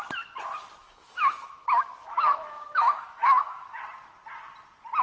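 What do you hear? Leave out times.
Deer hounds baying on a trail.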